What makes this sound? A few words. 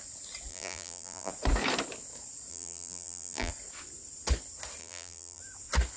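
tool strikes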